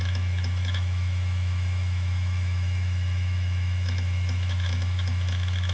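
Iomega Jaz drive spinning with a steady low hum, with a few faint ticks now and then.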